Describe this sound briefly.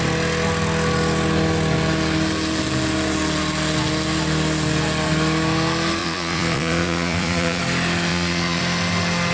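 Honda HRG465 walk-behind mower's four-stroke engine running steadily at a constant speed while its blade cuts through tall, thick grass.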